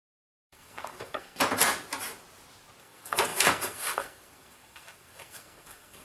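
Metal bottom cover of an HP 141T spectrum analyzer display section sliding stiffly back along the chassis: two loud scrapes of metal on metal about a second and a half apart, then a few lighter knocks as the cover comes free.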